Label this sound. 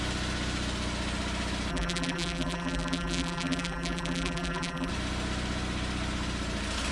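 van engine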